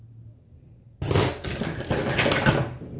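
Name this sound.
perm rods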